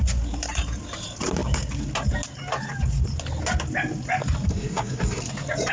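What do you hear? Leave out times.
Kitchen knife scraping scales off a whole fish: a quick run of irregular scrapes and clicks.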